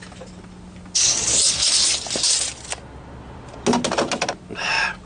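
A man's long breathy exhale, a sigh, starting about half a second in and lasting under two seconds, then a few short breathy mouth sounds near the end.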